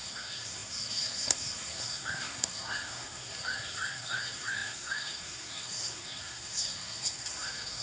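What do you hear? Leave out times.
Background ambience of small birds chirping in short, repeated falling notes over a steady, high-pitched insect drone.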